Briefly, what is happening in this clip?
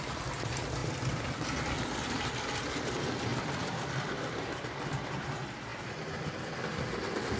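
Chemoplast 20-volt electric O gauge tinplate steam locomotive running on tinplate track, its electric motor and gears whirring with the wheels rattling over the rails.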